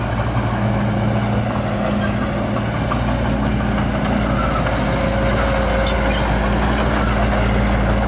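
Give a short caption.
Heavy diesel construction machinery running steadily under load, with scattered metallic clanks.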